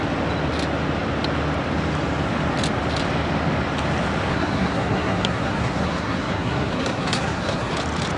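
Steady rushing of flowing river water, with a few faint short clicks now and then.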